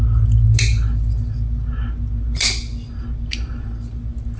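TwoSun TS196 Sabertooth folding knife worked open and shut, giving three sharp metal clicks of the blade snapping into place; the middle click is the loudest and the last is faint. The pivot action is being tested after reassembly and retightening.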